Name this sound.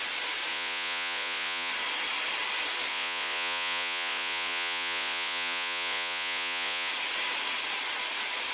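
electric drill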